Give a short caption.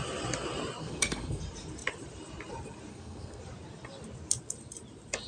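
Metal knitting needles clicking and scraping as strips of saree cloth are knitted, with the fabric rustling. Scattered single sharp ticks rather than a steady rhythm.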